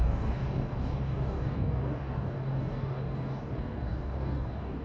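Steady low rumble of city traffic and urban hum.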